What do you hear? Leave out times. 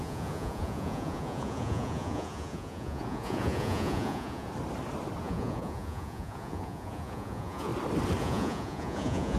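Waves breaking on a beach.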